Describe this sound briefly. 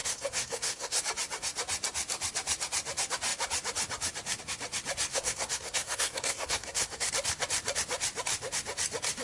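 A block of hard cheese is grated on a fine stainless-steel rasp grater in a steady rhythm of rapid scraping strokes.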